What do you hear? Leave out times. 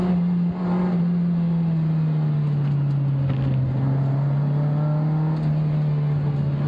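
Car engine heard from inside the cabin while lapping a race circuit: a steady drone that rises and falls gently with speed.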